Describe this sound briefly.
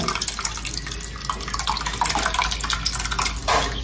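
Reduced, sweetened milk pouring from a pan into a glass baking dish over rasmalai balls, splashing and dripping.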